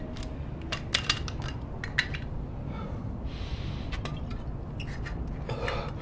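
A glass bottle being handled: a scatter of light clinks and taps, then a drink taken straight from the bottle about three seconds in, over a low steady room hum.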